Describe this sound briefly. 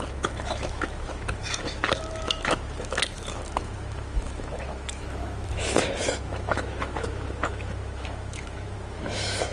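Close-miked chewing and lip smacking while eating goat satay and rice: irregular wet clicks and smacks.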